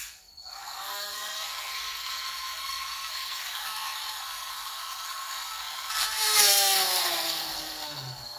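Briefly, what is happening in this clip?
Cordless rotary tool: small clicks and rattles as a bit is fitted.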